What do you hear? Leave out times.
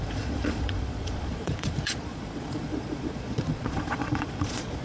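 Tiny metal and plastic parts of a miniature V8 engine model clicking and tapping as gloved fingers and tweezers fit the alternator and timing cover. The clicks are sharp and scattered.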